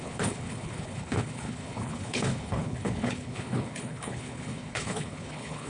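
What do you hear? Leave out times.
Irregular metallic clinks and knocks of hand tools being handled: a steel drill bit and a cordless drill picked up off the floor and the bit fitted into the drill's chuck. About eight sharp clicks.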